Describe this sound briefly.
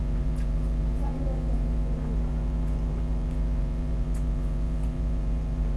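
Steady electrical hum: a constant low drone with several steady tones above it, and a few faint scattered clicks.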